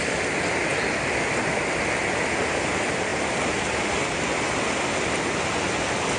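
Loud steady rush of river water close to the microphone, cutting off abruptly near the end to a much quieter background.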